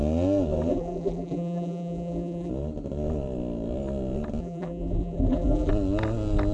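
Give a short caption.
Two-stroke motorcycle engine revving up and down again and again under load while climbing a loose rocky trail.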